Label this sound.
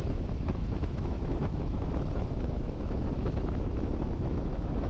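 motorcycle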